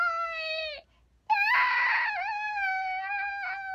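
A puppeteer's high-pitched falsetto character voice wailing in two long held notes, the second one starting rough and squealing, then holding steady.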